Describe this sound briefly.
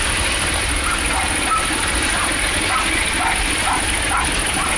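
Crickets chirping steadily and high-pitched over the low rumble of a freight train headed by an Electroputere LDE 060-DA diesel locomotive as it moves slowly away.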